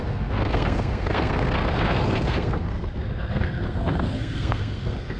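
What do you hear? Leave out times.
A Yamaha scooter riding along.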